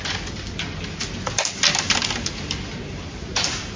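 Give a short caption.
Carrom break shot.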